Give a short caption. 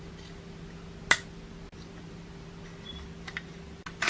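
Sharp clicks and small taps from handling an opened metal sewing-machine foot-control pedal while tape is pressed over its wiring.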